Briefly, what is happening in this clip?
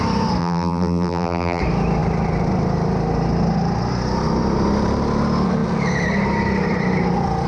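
Go-kart motor heard from on board, its pitch rising and falling as the kart speeds up on the straights and slows for the corners, with short tyre squeals in the turns.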